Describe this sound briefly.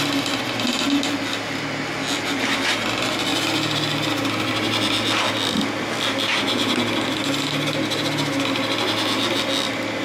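Desktop FDM 3D printer printing: its stepper motors whir in short runs whose pitch changes with each move of the head and bed, over the steady hum of its fans, with the part-cooling fan at full speed. A few light ticks come through now and then.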